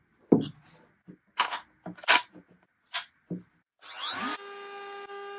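Clicks and knocks as a bit is fitted into a compact trim router and the tool is handled. About three and a half seconds in, the router motor starts with a rising whine as it spins up, then runs at a steady pitch.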